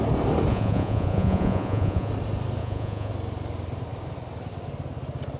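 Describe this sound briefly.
Yamaha motor scooter's engine running at low speed under the rider, rising and easing with the throttle.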